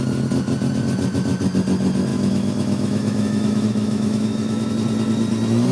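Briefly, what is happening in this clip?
Mazda 13B bridgeported rotary engine, heard from the driver's seat, held at a fast idle with a rapid pulsing beat and a slowly rising pitch.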